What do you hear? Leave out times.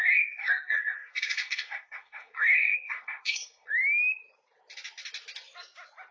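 White-rumped shama (murai batu) singing nonstop.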